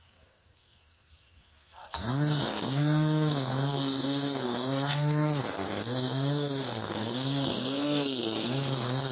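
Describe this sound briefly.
String trimmer (weed eater) running.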